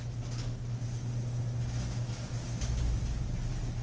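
Electric garage door opener running as the sectional garage door rises: a steady mechanical drone with a few faint clicks.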